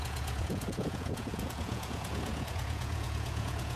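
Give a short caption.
Vintage farm tractor engine idling steadily, running smoothly and warm after hours of hard work.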